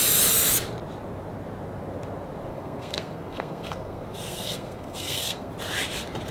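Aerosol spray adhesive hissing in one short burst, then a hand rubbing a paper template flat onto plywood in a series of soft brushing strokes.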